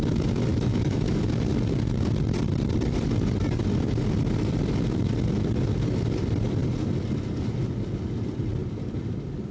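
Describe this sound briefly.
Airbus A320 landing rollout heard from the cabin.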